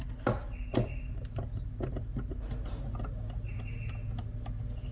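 Screwdriver backing small screws out of the plastic housing of a Subaru SVX instrument cluster: two sharp clicks about half a second and half a second in, then light irregular ticks and scrapes of the tool on the screws and plastic.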